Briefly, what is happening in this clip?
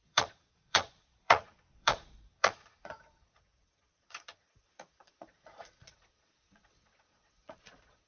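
Steel claw hammer driving nails into round wooden poles.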